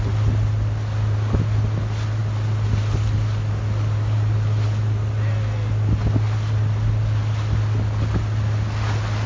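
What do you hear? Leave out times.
A boat's motor drones steadily while the boat is under way towing a rider, with the rush of the wake and wind buffeting the microphone.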